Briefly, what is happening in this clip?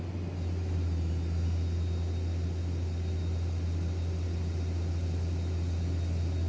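An engine running steadily at an unchanging pitch, with a few sharp clicks or knocks.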